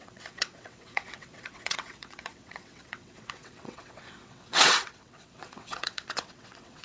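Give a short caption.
Folded white paper crinkling and crackling in small, irregular clicks as the sides of an origami ball are pushed in by hand.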